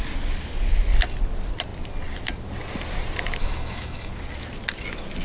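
Baitcasting reel in use: a few sharp clicks and a faint low whir as it winds in. Near the end the spool's falling whine starts as another cast goes out.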